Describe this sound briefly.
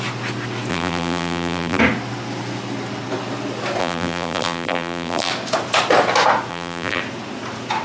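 A scattering of sharp clicks and knocks from hard objects handled at the rim of an open reef aquarium.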